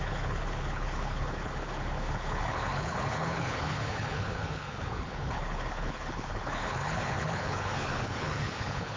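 Diesel engine of a 2000 Freightliner Century Class 120 semi tractor revved up twice from inside the cab, its pitch climbing and falling back each time.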